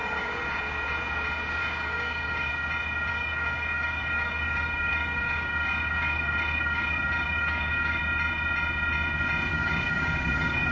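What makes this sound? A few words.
level crossing bell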